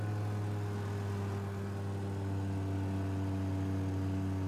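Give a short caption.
Propeller engine of a small high-wing light aircraft droning steadily in cruise flight, heard from inside the cabin.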